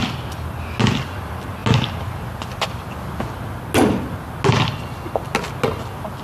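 A basketball bounced on a concrete court, about one bounce a second. About three and a half seconds in, the shot ball strikes the hoop's rim, then drops and bounces on the concrete a few more times, each bounce softer.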